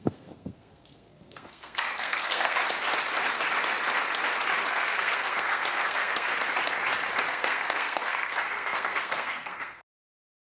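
Audience applause that starts about one and a half seconds in, a dense steady clapping that is cut off abruptly near the end.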